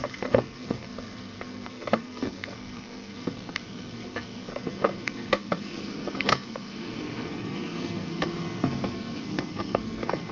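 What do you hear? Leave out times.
Screwdriver working the screws of a DVD-RW drive's sheet-metal case, with scattered clicks, scrapes and light knocks as the drive is handled.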